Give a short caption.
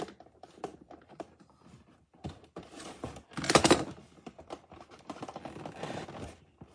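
Handling of a cardboard toy box with a plastic window: scattered clicks, knocks and rustling of cardboard and plastic.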